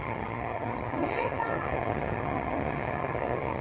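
Small motorcycle engine running steadily as the bike rides slowly along a street, with a steady mix of engine and road noise. A faint voice rises briefly about a second in.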